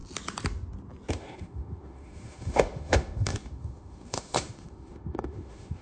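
Clear plastic dessert cup being opened by hand: the seal tape on its snap-on lid is slit with a plastic knife and the lid is gripped and worked, giving a series of sharp plastic clicks and crinkles.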